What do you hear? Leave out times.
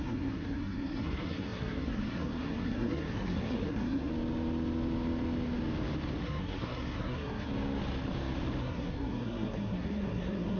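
BMW R1250GS's boxer-twin engine running through an SC Project SCR-1 GT exhaust at road speed. Its note sinks and climbs in pitch several times as the throttle is rolled off and on.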